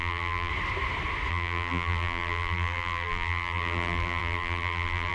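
Steady outdoor drone held on two constant high pitches, like a chorus of calling insects, over a low rumble. A faint short rising-and-falling call about three seconds in.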